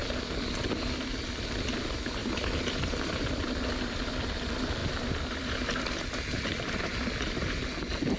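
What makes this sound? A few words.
wind noise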